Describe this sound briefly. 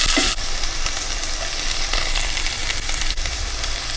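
Chopped onions with curry leaves and green chillies sizzling in hot oil in a non-stick pan, with a wooden spatula knocking and scraping against the pan as they are stirred.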